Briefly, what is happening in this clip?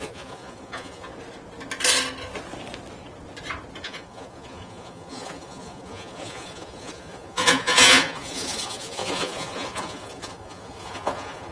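Scattered clinks and clanks of aluminum cargo-carrier parts and hardware being handled and set down.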